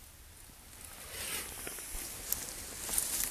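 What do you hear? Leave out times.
Dry fallen leaves and twigs crackling and rustling as the leaf litter of a forest floor is disturbed, in irregular bursts.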